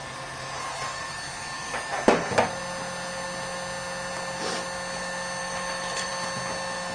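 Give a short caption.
Electric heat gun's fan running steadily with a constant hum, while a handful of sharp clicks and knocks come from the grille and vinyl being handled on the aluminium work platform.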